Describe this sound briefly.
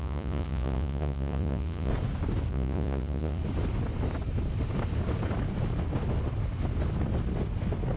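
Steady wind rush buffeting the microphone of a camera mounted on a moving motorcycle, with the bike's engine and road noise running underneath.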